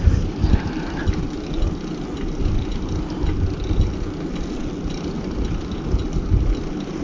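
Riding noise from a bicycle rolling along asphalt: a steady hiss of tyres and air, with irregular low gusts of wind on the microphone and a few faint rattles.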